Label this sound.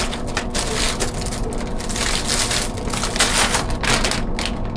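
plastic bag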